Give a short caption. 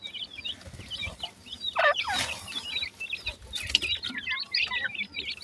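Francolin chicks giving many short, high chirping calls while they feed. Several bursts of rustling and crumbling come from dry soil being dug and stirred by hand and by the birds.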